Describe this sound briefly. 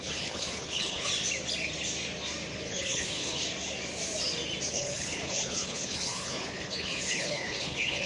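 Many small birds chirping continuously, short overlapping chirps, over a steady low hum.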